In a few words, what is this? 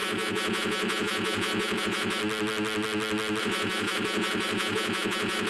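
synthesized voice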